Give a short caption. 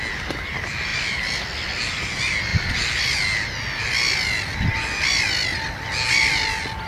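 Dawn chorus.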